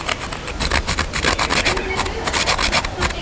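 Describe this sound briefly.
Half a whole nutmeg being grated on a small stainless-steel hand grater.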